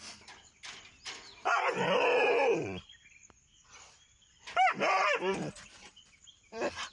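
A chained Sippiparai hound gives two long, drawn-out barks that rise and fall in pitch, about one and a half and four and a half seconds in, with a few short clicks between them. This is an angry protest, demanding to be let loose.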